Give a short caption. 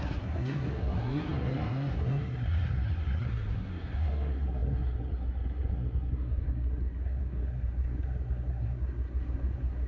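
Snowmobile engine running under throttle, revving briefly.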